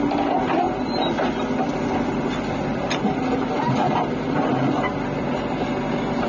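JCB 3DX backhoe loader's diesel engine running steadily under load as the backhoe swings a bucket of soil over and dumps it into a tractor trolley, with a few short knocks from the bucket and the falling soil.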